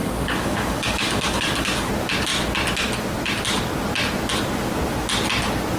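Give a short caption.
Xbox controller buttons being pressed.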